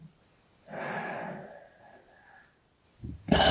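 A person's breathy sighs or exhalations: one about a second in, and a louder one near the end, with a short low bump at the very start.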